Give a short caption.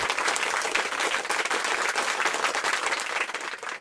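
Applause.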